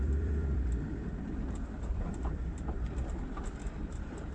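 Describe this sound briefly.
Land Rover Defender Td5's five-cylinder turbodiesel engine running as the vehicle crawls along a rough dirt track: a steady low rumble with frequent short knocks and rattles.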